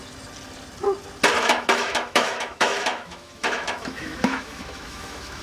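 A stainless steel skimming pot on a long pipe handle knocked against the metal of a sorghum-syrup evaporator pan: about eight sharp, ringing metal clanks in the middle few seconds, over a steady hiss from the boiling juice.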